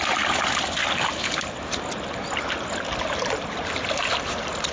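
A hooked fish thrashing at the river surface, splashing water. There is a quick run of splashes, loudest over the first two seconds, then fewer and fainter ones.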